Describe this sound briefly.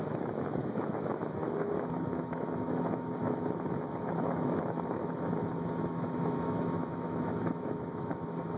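Outboard jet motor running an aluminium Alweld 1652 jet boat along at speed, a steady engine drone under rushing wind on the microphone.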